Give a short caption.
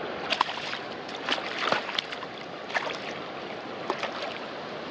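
River water rushing steadily, with sharp splashes and sloshing from a barbel thrashing in a landing net at the surface.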